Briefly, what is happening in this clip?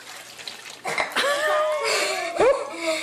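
Water sloshing and splashing in a metal tub as a child bobs for apples with her face in the water.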